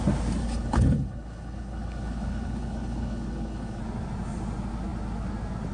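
Subaru Legacy B4's flat-four engine idling steadily, heard from inside the cabin, with one sharp knock about a second in.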